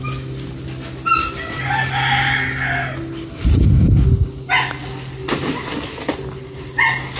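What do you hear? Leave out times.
A rooster crowing, with short chicken calls before and after it, over a steady low hum.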